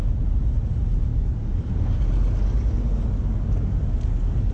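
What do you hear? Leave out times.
City street traffic.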